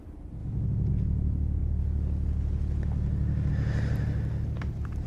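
A low, steady rumbling drone sets in about half a second in, with faint higher tones and a few light clicks later on.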